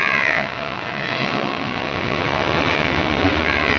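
Steady mechanical rumble of a passing motor vehicle, running on without a break.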